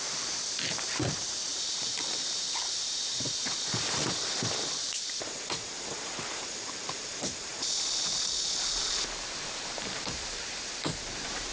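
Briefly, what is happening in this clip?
A tent being pitched on a wooden deck: scattered sharp clicks and knocks from tent poles and fittings being handled, with footsteps on the boards, over a steady high hiss.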